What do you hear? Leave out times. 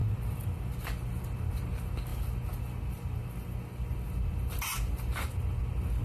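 Low, steady rumble of an idling engine.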